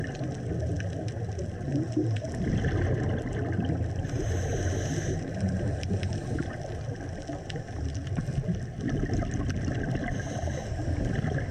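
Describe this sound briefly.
Scuba diver breathing through a regulator underwater.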